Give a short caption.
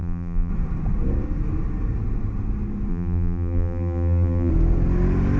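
Audi S5 with an AWE Tuning aftermarket exhaust accelerating, heard from inside the cabin.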